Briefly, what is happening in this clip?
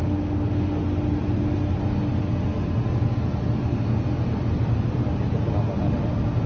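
Steady drone of plastic-pellet hopper dryer machinery running: electric blower motors pushing heated air into the pellet ovens.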